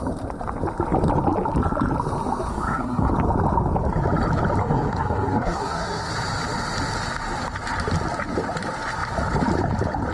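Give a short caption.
Underwater sound heard during a scuba dive: a continuous muffled rumble and rush of water, with the gurgle and hiss of scuba breathing and exhaled bubbles coming and going.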